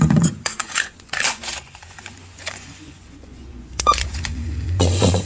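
Plastic clicks and knocks from handling a Panasonic RQ-SX52 cassette Walkman, with the cassette door shut and the player turned over, then a quick run of button clicks about four seconds in. A low hum swells after that, and tape playback starts faintly through the small speakers near the end.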